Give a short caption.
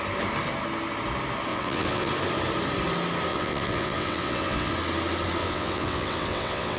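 Diesel engines of large four-wheel-drive farm tractors running hard under load while pulling a stuck tractor out of deep mud.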